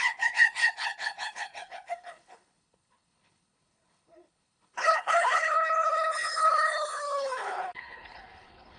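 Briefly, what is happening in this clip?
Rooster crowing.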